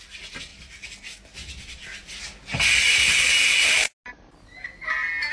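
Rhythmic rubbing strokes, several a second, then a bathroom sink's mixer tap running hard into a ceramic basin for just over a second before it stops abruptly.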